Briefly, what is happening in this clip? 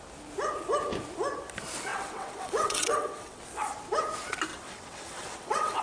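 A dog barking repeatedly in short barks, about a dozen in quick, irregular succession, with a couple of sharp clicks among them.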